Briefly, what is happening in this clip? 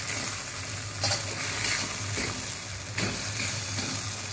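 Sauce sizzling in a steel wok while a metal spatula stirs it, with sharp scrapes and taps of the spatula against the wok.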